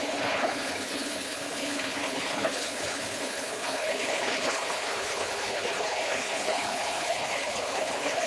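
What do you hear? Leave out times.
Automatic rotary vial powder filling, plugging and capping machine running: a steady motor hum and whir, with occasional light clicks from the indexing mechanism and vials.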